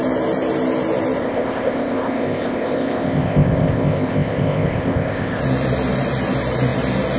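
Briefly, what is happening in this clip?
Twin-engine turboprop airliner's engines and propellers droning steadily with several held tones as the plane taxis toward the listener.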